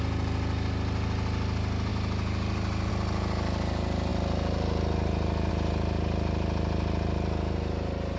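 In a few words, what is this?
diesel generator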